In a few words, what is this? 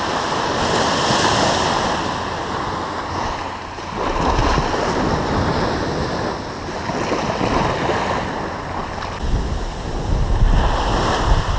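surf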